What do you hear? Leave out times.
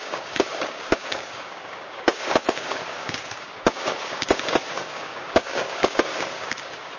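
Aerial firework shells bursting in rapid, overlapping succession: many sharp bangs over a continuous crackle.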